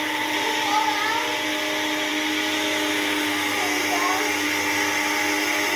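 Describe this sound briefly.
Countertop blender running steadily, its motor churning milk and Oreo cookies into a milkshake.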